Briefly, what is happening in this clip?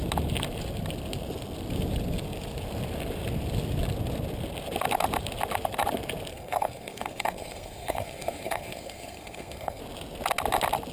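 Mountain bike riding over a rocky dirt trail: a steady low rumble of tires on gravel.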